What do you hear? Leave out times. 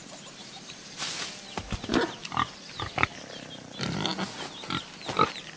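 Pig grunts: a string of short, separate grunting calls.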